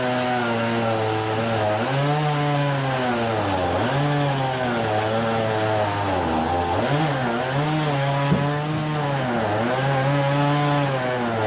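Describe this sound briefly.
A 40cc gas chainsaw and a Milwaukee M18 Fuel cordless chainsaw cutting through a log at the same time. The gas engine's pitch drops and rises again over and over as it bogs down in the cut and revs back up.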